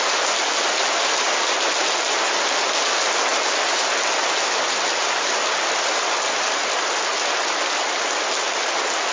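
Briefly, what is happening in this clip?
Heavy rain falling steadily: a dense, even hiss of drops with no let-up.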